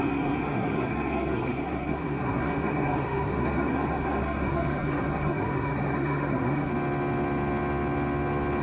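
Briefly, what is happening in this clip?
Airbus A321's CFM56 turbofan engines in the climb after takeoff, heard from a window seat over the wing.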